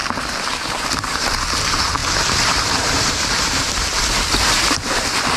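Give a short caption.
E-mountain-bike tyres rolling through a thick layer of dry fallen leaves: a steady rustling crackle, with wind rumble on the microphone underneath.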